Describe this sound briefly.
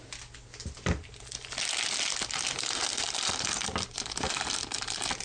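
Thin clear plastic bags crinkling as they are handled and opened.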